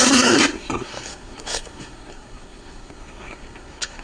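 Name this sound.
noodle slurping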